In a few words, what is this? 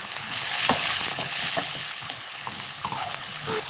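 frying food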